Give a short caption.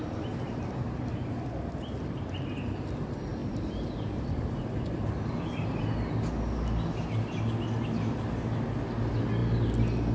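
Roadside street ambience.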